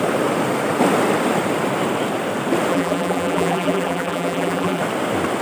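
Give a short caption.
River rapids rushing steadily over and around boulders.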